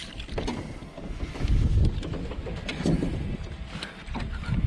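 Sounds of a hooked smallmouth bass being reeled in beside a boat: low rumbling surges of wind or handling noise on the microphone, several sharp knocks, and splashing at the surface.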